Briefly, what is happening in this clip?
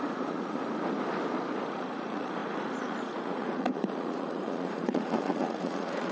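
Steady engine and road noise of the vehicle the recording is made from, driving along a street. A few sharp clicks cut through it.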